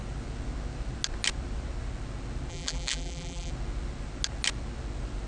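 Computer mouse button clicks: three clicks, each heard as a quick double tick, about a second and a half apart, over a steady low hum.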